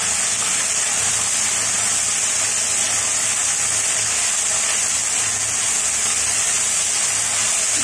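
Small prawns frying in hot mustard oil in a kadai: a steady sizzle, as a silicone spatula turns them.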